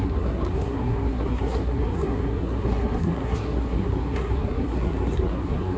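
Adult cat licking a kitten's fur: faint tongue clicks, over a steady low rumble.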